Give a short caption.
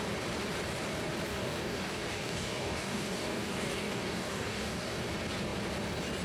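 Norfolk Southern freight train's cars rolling steadily past, steel wheels clattering over the rail joints in a loud, continuous run of clickety-clack.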